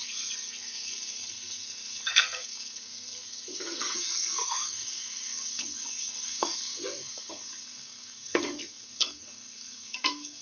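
Chopped onions, tomatoes, garlic and ginger sizzling in hot oil in a metal pot, with a metal spoon scraping and clinking against the pot as they are stirred. The sizzle runs steadily, while the spoon strikes come every second or so, more often near the end.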